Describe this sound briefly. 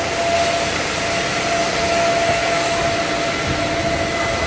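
Street-cleaning machines running.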